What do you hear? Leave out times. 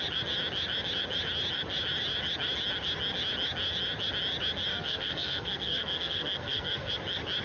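A dense chorus of many frogs calling at once from a flooded, newly planted rice paddy: rapid pulsing calls overlapping into a steady, unbroken din.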